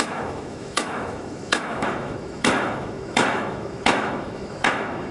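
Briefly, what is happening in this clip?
Hammer driving a nail into a timber roof beam.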